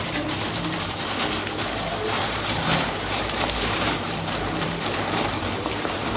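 Plastic backing of an adult disposable diaper rustling and crinkling as it is pulled and fitted around a small dog, with a louder crinkle about three seconds in.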